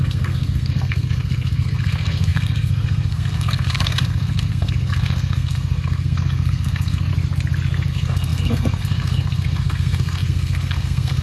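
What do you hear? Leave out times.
A steady low hum with a few faint, short animal calls scattered over it.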